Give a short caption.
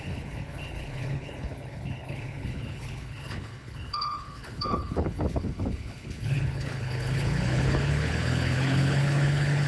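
Heavy diesel earthmoving machinery at work.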